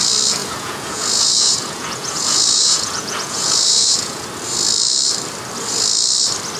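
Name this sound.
insect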